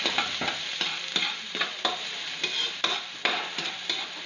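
Minced garlic frying in oil in a metal wok, with a light sizzle under repeated scrapes and taps of a metal spatula against the wok as it is stirred, about three strokes a second.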